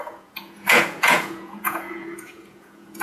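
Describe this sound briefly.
Small sharp clicks and taps of an Intel Core i5 processor being handled and set into its motherboard socket.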